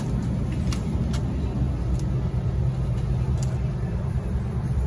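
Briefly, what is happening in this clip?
Supermarket aisle ambience: a steady low hum and rumble.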